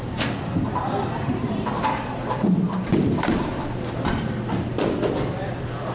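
Baseballs being hit in a batting cage: several sharp knocks, the two loudest close together about three seconds in, over a steady low hum, with faint voices between.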